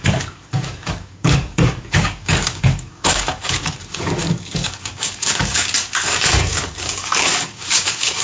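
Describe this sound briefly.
Plastic cling film being pulled from its roll and stretched crinkling over a plastic bowl, in irregular crackling bursts with a few knocks.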